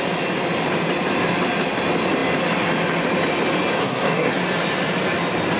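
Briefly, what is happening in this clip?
Freight train of open-top hopper cars rolling past: a steady, loud rumble and rattle of steel wheels on rail.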